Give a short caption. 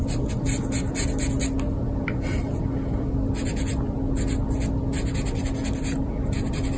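Black Sharpie marker drawing on brown paper: quick, short scratchy strokes in bursts.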